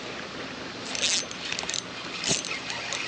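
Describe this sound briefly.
Fishing reel being cranked on a retrieve.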